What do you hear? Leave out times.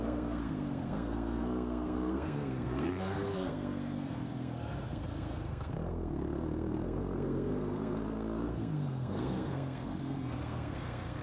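Four-stroke motocross bike engine breathing through an FMF Factory 4.1 RCT exhaust, revving up and dropping back over and over as the throttle is worked on the track.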